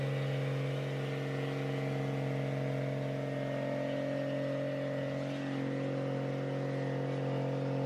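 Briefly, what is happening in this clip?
Dodge Ram pickup's 5.9-litre Cummins inline-six turbo diesel held at steady revs through a long burnout, its rear tire spinning and smoking on the pavement.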